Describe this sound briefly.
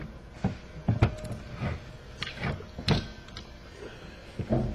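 Irregular clicks and light knocks of metal parts being handled as a plate with an elbow fitting is set into the opening of a racing fuel cell can.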